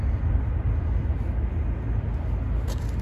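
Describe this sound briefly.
Corvette-badged V8 in a 1998 Chevrolet Tahoe idling with a low, steady rumble.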